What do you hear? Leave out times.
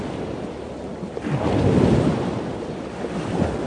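Ocean surf.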